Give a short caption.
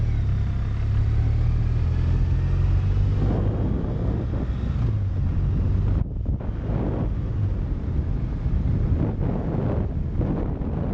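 Wind buffeting a helmet-mounted camera microphone while riding a BMW R 1200 RT motorcycle.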